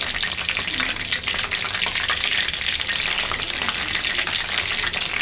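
Peanuts sizzling and crackling steadily as they deep-fry in hot oil, held in a wire-mesh strainer basket dipped into a kadai and stirred with a spoon.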